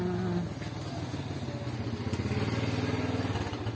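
Motorcycle engine running steadily at low revs, with an even pulsing beat.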